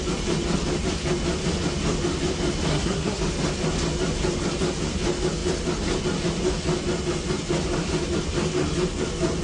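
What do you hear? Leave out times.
Inside the cab of Virginia & Truckee No. 29, a 1916 Baldwin steam locomotive, under way: a steady, loud rumble of the running locomotive and its wheels on the rails, with no break.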